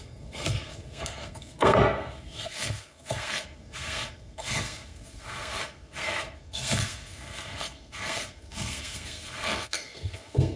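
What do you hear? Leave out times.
Kitchen utensils and bowls being handled while preparing food: irregular knocks and clinks against bowls and dishes.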